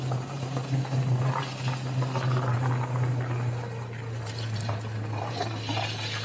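Motorcycle engine running steadily while riding, a constant low hum that eases slightly in pitch about halfway through, over road and wind noise.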